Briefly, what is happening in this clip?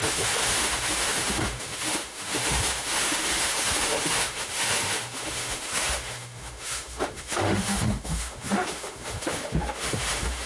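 Packaging being handled: scattered knocks of foam packing pieces and the cardboard box.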